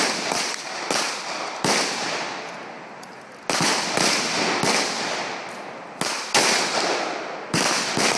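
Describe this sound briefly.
Gunfire on an outdoor range.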